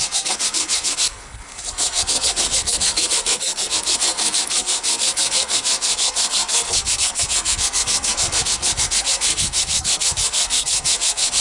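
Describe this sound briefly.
Sandpaper rubbed by hand over wood in quick, rhythmic back-and-forth strokes, rounding off the edges of a wooden shelf and corbel.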